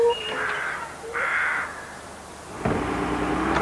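Crow-like caws in a quiet garden. About three seconds in, a low engine rumble starts up and grows: the mobile crane that is about to lift the garden shed.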